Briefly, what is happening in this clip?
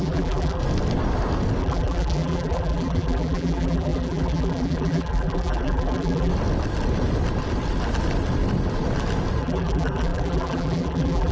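Steady wind rush over an action camera's microphone while riding a road bike, a constant low rumble.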